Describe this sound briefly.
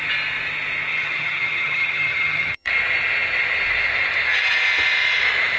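Model train running on a layout's track: a steady mechanical hum with high, constant tones.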